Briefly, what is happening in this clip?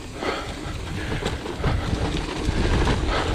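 Mountain bike rolling along a dirt trail.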